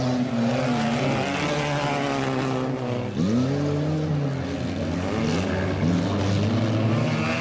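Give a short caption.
Engines of several stock cars racing on a dirt track, revving up and down at different pitches as they power through the corners.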